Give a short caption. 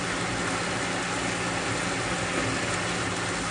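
Pork strips in a soy sauce and lemon marinade bubbling and sizzling steadily in a frying pan.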